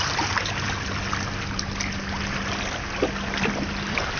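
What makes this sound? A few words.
waves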